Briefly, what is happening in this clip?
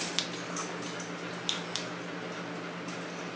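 German Shepherd puppy's mouth chewing and licking.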